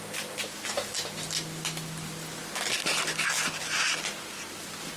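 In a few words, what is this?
leaves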